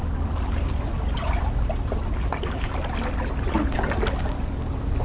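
Small waves lapping and trickling at the shore of a calm sea, over a steady low hum.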